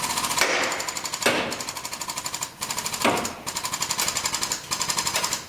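Air-powered shop tool on a frame-straightening rack chattering in rapid bursts of about ten strokes a second, stopping and starting roughly every second.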